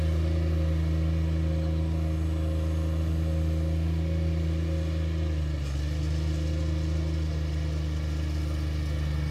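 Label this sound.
lawn mower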